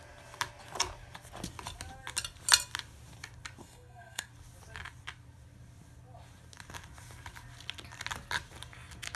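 A cat pawing and rolling against a scratching post: scattered scratches, rustles and knocks from its claws and body on the post, its base and the carpet, with one loud sharp knock about two and a half seconds in.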